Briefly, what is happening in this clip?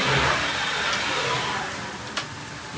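Linear servo assembly station running through its cycle: repeated whirring sweeps as the servo axes move, a few short high motor whines that step up and back down, and sharp clicks and knocks of the grippers and fixtures.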